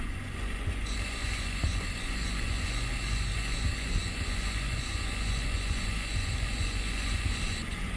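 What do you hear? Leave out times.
A small boat underway at trolling speed: the outboard motor runs with a steady low drone, mixed with water rushing past the hull and wind on the microphone.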